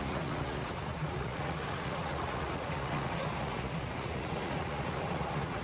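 Twin Mercury 300 outboard motors running at low speed, a steady low drone, with the churn of water and the wash behind the boat.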